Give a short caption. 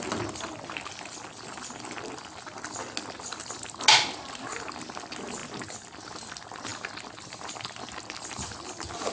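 Chicken pochero stew simmering in a pot, a steady bubbling with fine crackles.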